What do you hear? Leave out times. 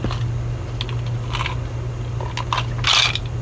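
Mouth noises of someone eating and drinking: small chewing sounds.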